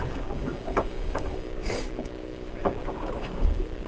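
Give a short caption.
Water slapping against the hull of a small drifting fishing boat.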